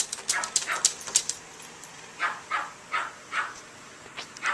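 Small dogs barking at each other: a fast, dense flurry of sharp barks for about two seconds, then short single barks about every half second.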